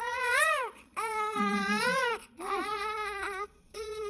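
Newborn baby crying in three long wails, each rising and then falling in pitch, with short breaths between them. The baby is fussing at the breast during an early feeding attempt, not yet latched.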